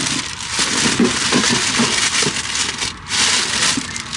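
Paper and plastic takeout bags rustling and crinkling as food is unpacked, with small irregular clicks and crackles.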